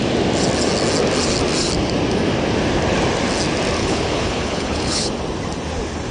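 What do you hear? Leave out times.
Ocean surf washing against a rocky shore, with wind rushing over the microphone.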